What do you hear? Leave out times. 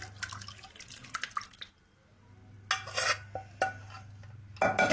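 Whey from curdled milk pouring through a strainer as the chhena is drained, a steady rush of liquid that stops abruptly.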